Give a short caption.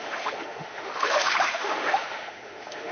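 Sea waves breaking and washing against a seawall, each one a noisy rush of surf and foam.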